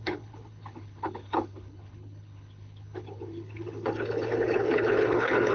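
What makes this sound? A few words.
tractor engine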